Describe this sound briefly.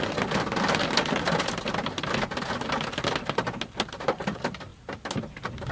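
Rain falling on a parked car's windshield and roof, heard from inside the cabin as dense, quick drop taps.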